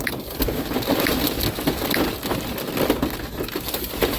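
Three short, sharp key-tap clicks, about a second apart, from typing on a touchscreen keyboard, over a faint low background.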